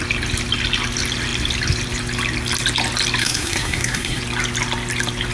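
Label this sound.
suikinkutsu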